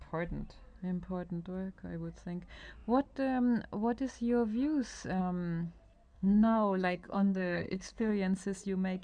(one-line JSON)
{"title": "Tusimpe, Binga, Zimbabwe - now Binga can speak to the world...", "date": "2016-07-06 12:15:00", "description": "...part of an interview with Anthony Ncube from the Ministry of Women Affairs in Binga. Zubo Trust invited also its local partners and stakeholders to our workshop. Antony participated actively in the training. We recorded this interview during one of the one-to-one training sessions. I asked Antony about the joint work of the Ministry and Zubo Trust and, based on this, of his experience now during the workshop... he beautifully emphasises on the possibilities of listening to the inside ('monitoring') and speaking to the outside, representing Binga and the Tonga people...\na recording made during the one-to-one training sessions of a workshop on documentation skills convened by Zubo Trust; Zubo Trust is a women’s organization bringing women together for self-empowerment.", "latitude": "-17.63", "longitude": "27.33", "altitude": "605", "timezone": "GMT+1"}